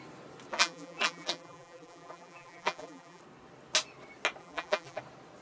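Small cut wooden pieces knocking against each other and being set down on a wooden tabletop: a string of short, sharp clacks at irregular intervals. The loudest come about half a second in and again about three and a half seconds in.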